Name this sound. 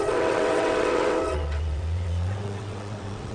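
train horn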